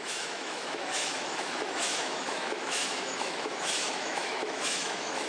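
A steam engine exhausting in a steady rhythm of steam chuffs, about one strong chuff a second with weaker ones between.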